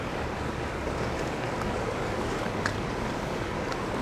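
Steady city street traffic in the rain: engines and tyre hiss on wet pavement, with a short click about two and a half seconds in.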